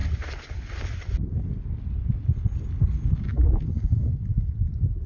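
Wind buffeting a phone's microphone: an irregular low rumble with soft thumps, and a hiss that stops suddenly a little under one and a half seconds in.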